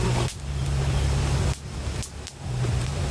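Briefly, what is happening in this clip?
Wood campfire hissing, with sharp pops and crackles now and then, over a low steady hum.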